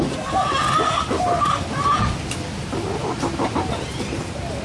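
Chickens clucking as they feed. There is one sharp knock just after the start, and the calls are busiest in the first couple of seconds.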